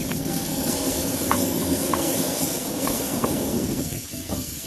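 Chopped garlic and oil hitting a hot wood-fired iron griddle and sizzling, starting abruptly as it lands, with a few small crackling pops.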